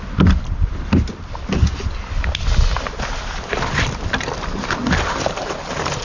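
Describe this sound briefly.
A loaded sea kayak being packed and moved by hand: irregular knocks and thumps of gear and hull, with rustling and scraping through dry leaves and brush.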